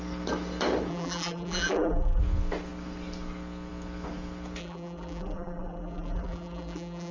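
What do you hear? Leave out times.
Steel blade in a honing guide scraped back and forth on a sharpening stone in rapid strokes, working a really rough edge.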